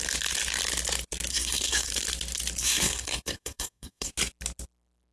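Foil wrapper of a Pokémon Generations booster pack being torn open and crinkled by hand: dense crackling for about three seconds, then a few separate crinkles trailing off.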